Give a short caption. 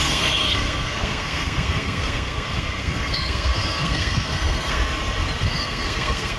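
Street traffic with engines running steadily and short horn toots a few times, with voices in the background.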